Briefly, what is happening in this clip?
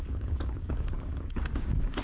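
Mountain bike riding over a rough dirt trail: tyres rolling and crunching on the ground.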